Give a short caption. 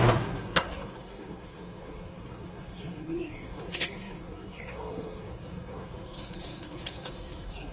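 A 2012 Bryant Legacy Line 2.5-ton air conditioner condensing unit runs with a steady low buzz.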